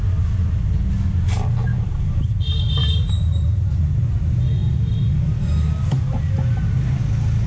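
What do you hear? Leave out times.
Scattered clicks and clinks of metal engine parts being handled as a Yamaha Exciter 150's clutch-side crankcase cover is fitted.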